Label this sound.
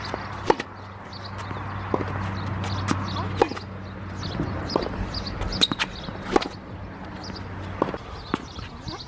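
tennis ball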